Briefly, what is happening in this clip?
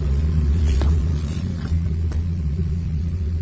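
Mitsubishi Lancer Evolution X's turbocharged 2.0-litre four-cylinder idling steadily after a remote start.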